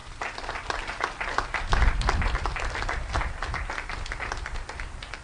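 An audience applauding: many hands clapping in a dense patter that thins out near the end.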